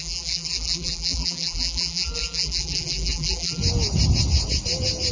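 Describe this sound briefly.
Cicada singing: a loud, continuous high-pitched buzz made of rapid, even pulses.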